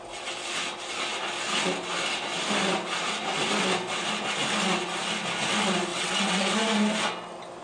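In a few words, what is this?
hole saw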